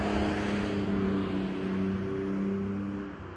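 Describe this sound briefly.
Road traffic.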